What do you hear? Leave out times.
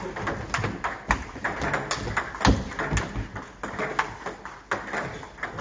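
Table tennis balls clicking against bats and tables, with rallies going on at several tables at once: a quick, irregular run of sharp ticks.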